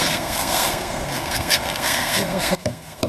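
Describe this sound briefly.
Large knife chopping into red cedar bark at the base of the tree to cut the bark strip.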